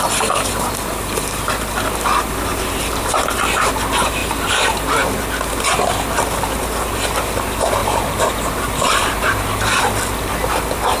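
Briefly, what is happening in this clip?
Two dogs play-fighting, making short, scattered vocal noises and mouthing sounds.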